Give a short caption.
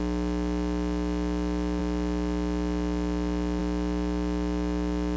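Steady, unchanging electrical mains hum with a buzzing row of overtones and faint hiss; no other sound is heard.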